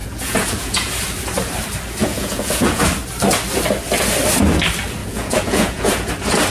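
Cardboard shipping carton being opened and handled: irregular scraping and rustling of the flaps, with a dull thump about four seconds in as the box is tipped onto its side on the countertop.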